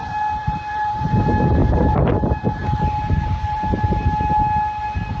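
Outdoor tornado warning siren sounding one steady tone, with wind rumbling on the microphone and a single sharp knock about two seconds in.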